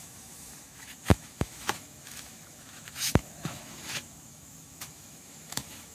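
Cardboard digipack CD case being unfolded and handled: a handful of light taps and knocks of card, with a short rustle of card a little past the middle.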